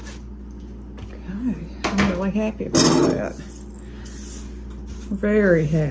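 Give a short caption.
Crisp dried onion tops rustling as they are poured through a stainless steel funnel into a glass mason jar, with scattered clinks and knocks of bowl and tray against the funnel and jar over a steady low hum.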